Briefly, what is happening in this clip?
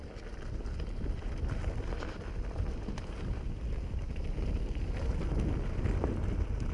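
Mountain bike descending a rough forest trail at speed: wind rumbling on the microphone, with tyres rolling over dirt and leaves and the bike rattling over bumps.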